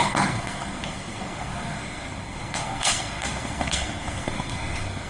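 Hard plastic Cadbury Dairy Milk Lickables cups handled and clicked against each other. There is a quick run of about five sharp clicks at the start, then another few clicks about two and a half to three and a half seconds in.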